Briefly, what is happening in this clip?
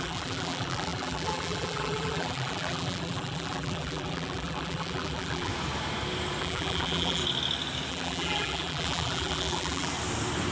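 Road traffic passing on a wet road: a steady wash of engine and tyre noise from buses, vans and cars.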